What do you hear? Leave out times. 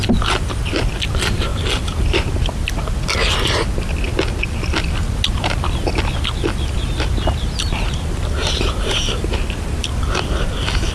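Close-miked chewing and biting of crunchy raw vegetables and spicy papaya salad with chicken feet: irregular crisp crunches and mouth sounds, with no talk.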